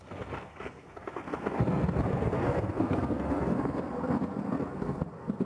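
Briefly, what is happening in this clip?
Thunder rumbling.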